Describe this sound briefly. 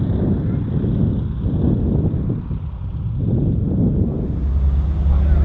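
Single-engine piston aircraft with a radial engine (de Havilland Canada DHC-2 Beaver) on its takeoff run, the engine building to full power.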